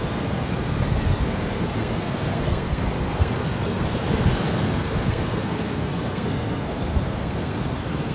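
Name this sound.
ocean waves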